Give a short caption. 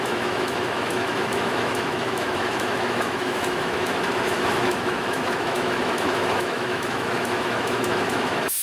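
Hamilton metal lathe running: a steady machine hum with a quick, even clatter of its gears.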